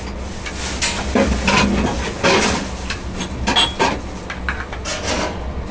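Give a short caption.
Scattered knocks, clinks and scrapes of objects being handled, over a steady low hum.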